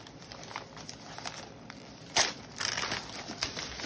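Newspaper packing crinkling and rustling as a newspaper-wrapped bundle is lifted out of a packed box, with one loud sharp crackle about halfway through.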